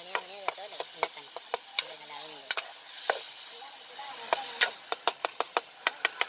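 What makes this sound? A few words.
spoon stirring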